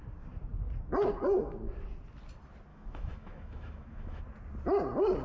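A dog barking: two quick double barks, about a second in and again near the end, over low wind rumble on the microphones.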